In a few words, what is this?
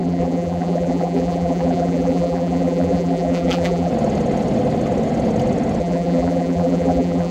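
machine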